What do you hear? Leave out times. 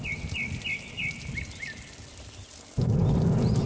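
Thunderstorm ambience.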